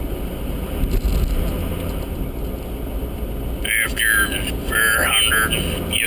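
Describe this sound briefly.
A car's engine and tyre noise heard from inside the cabin while driving: a steady low rumble.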